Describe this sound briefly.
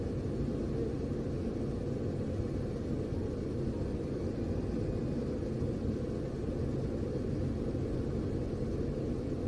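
Steady low rumble of vehicle traffic, with indistinct voices.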